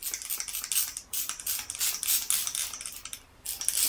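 A hand-pump spray bottle squirting cleaner onto a throttle body inside a plastic bag: a quick series of short hisses, about three a second, with a brief pause near the end.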